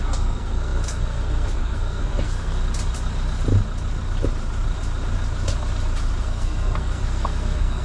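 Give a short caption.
Dacia Duster engine and drivetrain running steadily at low speed on a rough green lane, a constant low rumble.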